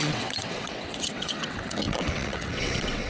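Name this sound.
trolling motor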